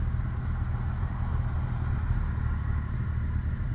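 Motorcycle running steadily while riding along a road, heard from the bike itself: a low, even rumble of engine and road noise.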